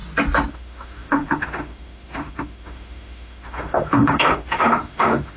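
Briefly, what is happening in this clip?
Segmented magnesium anode rod being fed down into an electric water heater's tank port, its metal links knocking against the port and catching on the heating elements inside as it is wiggled down. Short knocks.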